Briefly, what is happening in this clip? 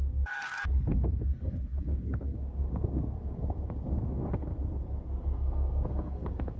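Wind buffeting the phone's microphone on an open ship's deck, a steady heavy low rumble.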